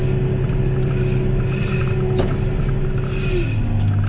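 John Deere 6115R tractor engine running steadily under load while pulling a seed drill, heard inside the cab. A steady whine rides over the engine hum and drops in pitch near the end. There is a single click partway through.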